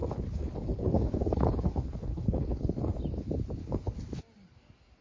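Wind buffeting the phone's microphone, a gusty, rumbling noise that cuts off suddenly about four seconds in, leaving only faint outdoor background.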